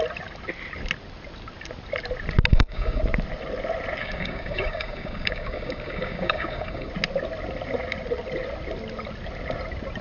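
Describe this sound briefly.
Underwater ambience picked up by a submerged camera.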